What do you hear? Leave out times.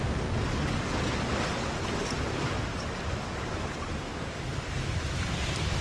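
Ocean surf breaking and washing over a rocky cobble shore.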